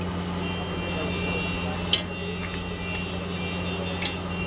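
Hot oil sizzling in a large iron karahi as jalebis fry, over a steady low hum. Two sharp metallic clicks, about two seconds in and again near four seconds, come from the tongs knocking against the pan.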